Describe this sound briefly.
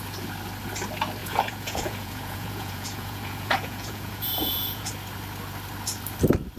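Mahindra tractor's diesel engine running steadily while the AgriBULL backhoe bucket digs into broken brick and concrete rubble, with scattered knocks and clatter of stones.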